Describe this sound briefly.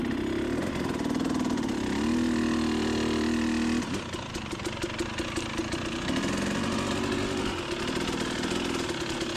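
300cc two-stroke dirt bike engine running under way, its pitch rising and falling over and over as the throttle is opened and closed.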